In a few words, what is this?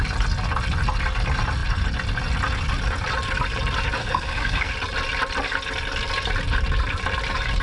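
frying oil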